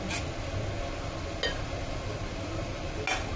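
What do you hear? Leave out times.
Metal whisk working thick salted zabaione (an egg-yolk cream) in a glass bowl: soft stirring with three sharp clinks of the whisk against the glass.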